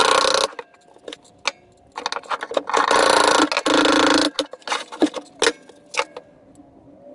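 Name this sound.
handling materials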